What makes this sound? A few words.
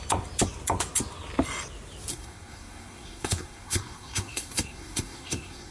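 chopping knife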